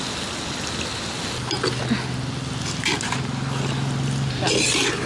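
Steel ladle stirring mutton pieces in a clay pot, faint: a few light clicks of the ladle against the pot, then a short scrape near the end, over a faint steady low hum.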